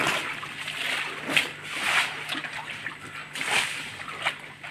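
Shallow, muddy pond water splashing and sloshing in irregular bursts as people wade through it, sweep a hand net and bail with a pail in a nearly drained, tarpaulin-lined pond.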